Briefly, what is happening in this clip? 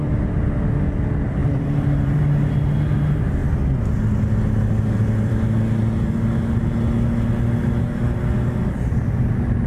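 Peugeot 206 2.0 HDi four-cylinder turbodiesel, tuned with a TD04 turbo, a decat and a silencer delete, running under load while being driven hard. The engine note holds at steady pitches and changes pitch several times, with road noise underneath.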